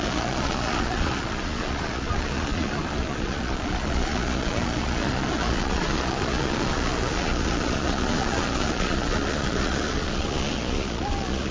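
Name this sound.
ocean waves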